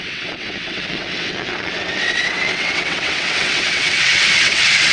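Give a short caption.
Boeing 747-400F freighter's four jet engines spooling up in reverse thrust during the landing roll on a wet runway.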